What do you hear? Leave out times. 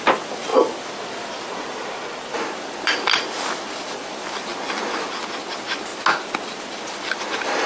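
Small metal clicks and clinks as a steel MT3 arbor is handled and its freshly cut thread is screwed into a threaded Röhm drill chuck.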